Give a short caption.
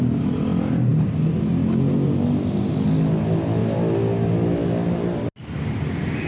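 Roadside traffic: a motor vehicle engine runs close by with its pitch creeping upward.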